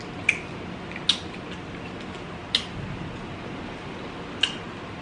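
Four short, sharp clicks over a low steady hiss as a whole fried croaker fish is picked apart by hand with long acrylic nails.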